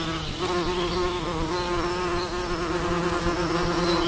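Bumblebee buzzing in flight: a steady, droning wing buzz whose pitch wavers slightly.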